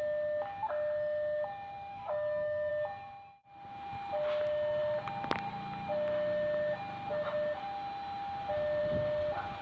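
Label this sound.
level crossing alarm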